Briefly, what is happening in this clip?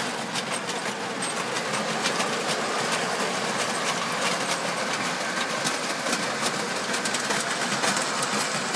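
O gauge tinplate model trains running on three-rail metal track: a steady rattling clatter of wheels on rail joints with a motor whirr.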